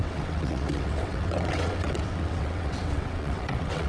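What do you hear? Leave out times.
Scattered light plastic clicks and knocks as the lid of a plastic tub is handled and lifted off.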